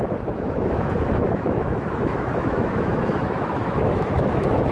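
Wind buffeting a phone's microphone held out of the window of a moving car, over the car's steady road noise.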